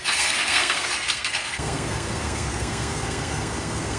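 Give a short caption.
Steel cultivator blades clattering irregularly inside a rotating steel tumbling drum.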